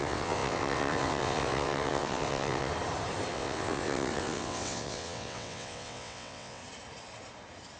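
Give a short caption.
Regional passenger train of MDVC coaches with an E464 electric locomotive running past: steady wheel-on-rail rolling noise.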